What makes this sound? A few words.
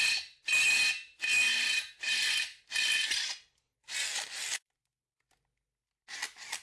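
cordless drill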